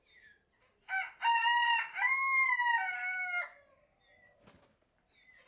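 A rooster crowing once: a loud call in several linked parts lasting about two and a half seconds, starting about a second in. Faint short high chirps come before it, and a single click follows.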